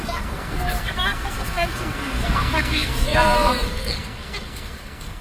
mettmann, jubiläumsplatz, straßenkreuzung - mettmann, jubilaeumsplatz, straßenkreuzung
verkehrserziehung an einer grossen straßenkreuzung, mittags
project: : resonanzen - neanderland - social ambiences/ listen to the people - in & outdoor nearfield recordings